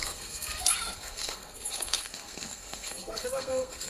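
Footsteps on packed earth, with faint voices in the background and a short voice-like sound near the end.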